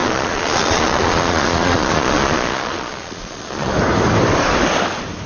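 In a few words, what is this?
surf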